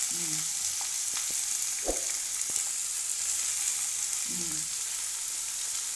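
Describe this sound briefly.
Sliced onions sizzling steadily in hot oil in a kadai.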